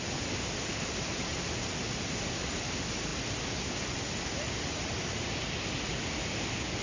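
Steady, loud rush of a tall mountain waterfall, with no break or change in pitch. It grows slightly louder about half a second in.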